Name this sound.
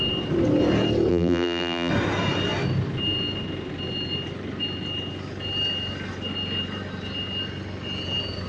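forklift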